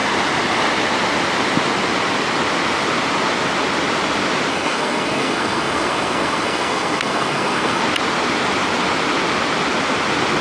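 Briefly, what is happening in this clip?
Steady rushing of a stream, with a few sharp clicks breaking through.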